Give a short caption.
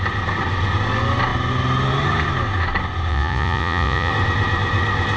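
Turbocharged flat-six of a 1982 Porsche 935 heard from inside the cockpit, running at low revs as the car rolls slowly, with a steady high whine over the engine note.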